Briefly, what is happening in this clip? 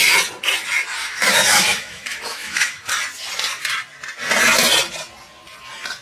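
Small plastic toy trucks cracking and crunching as a car tyre rolls over them.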